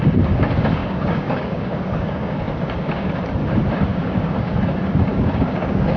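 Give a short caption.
Freight train rolling along the track, a steady rumble with a faint steady hum and irregular clicks and knocks from the wheels over the rail joints.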